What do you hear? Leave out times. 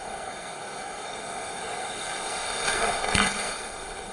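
Shallow surf washing and foaming around waders.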